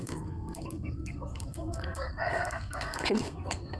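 Plastic wacky track fidget clicking as its links are twisted and snapped into new angles, a scatter of sharp separate clicks. About three seconds in, a short louder rising call sounds over them.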